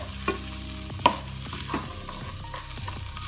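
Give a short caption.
Slotted wooden spatula scraping and knocking against a kadai as green-pea sundal is stirred and sautéed, in irregular strokes over a soft sizzle, mixing the masala through and drying out the peas. A steady low hum runs underneath.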